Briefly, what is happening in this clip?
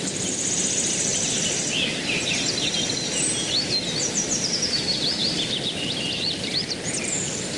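Outdoor ambience of birds chirping and trilling, repeatedly and in many short calls, over a steady low rushing noise.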